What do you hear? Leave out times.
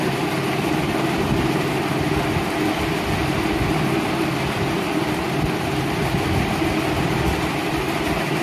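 Steady mechanical hum of a room appliance such as a fan, running evenly.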